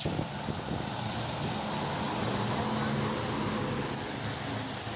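Vintage trolleybus driving past close on a wet road: a steady rush of tyres on wet asphalt mixed with wind, with a faint low hum.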